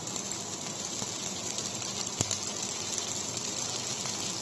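Shredded cabbage, onion and beetroot sizzling in hot oil in a kadhai, a steady hiss, with one sharp tick about two and a half seconds in.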